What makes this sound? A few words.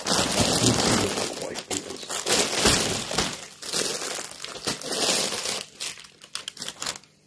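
plastic bag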